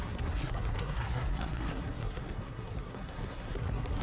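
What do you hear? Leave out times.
Wind buffeting the microphone of a camera on a moving bicycle: a dense, steady low rumble.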